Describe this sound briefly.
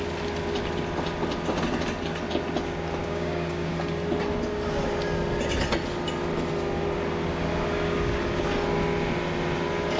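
Takeuchi excavator's diesel engine running steadily under load while the bucket works rocky soil, with scraping and a few sharp clanks of rock against steel.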